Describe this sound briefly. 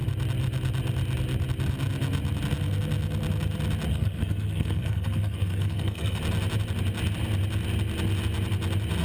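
High-performance custom boat's engine running steadily at cruising speed, heard from on board over the rush of wind and water; its note steps slightly up and down a few times as the throttle changes.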